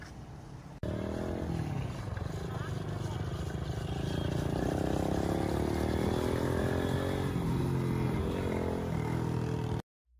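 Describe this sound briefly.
Kawasaki Caliber motorcycle engine running as the bike is ridden past.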